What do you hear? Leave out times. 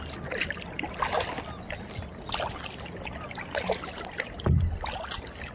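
Kayak paddle strokes on calm water: the blades dip and drip, with small splashes and trickles.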